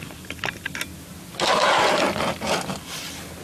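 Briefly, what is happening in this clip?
Handling noise: a few sharp plastic clicks and knocks.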